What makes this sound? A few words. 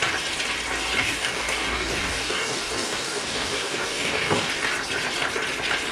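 hiss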